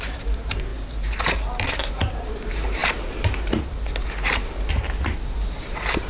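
Tarot cards being drawn from a deck and laid down one by one: an irregular run of about a dozen crisp snaps and flicks of card stock.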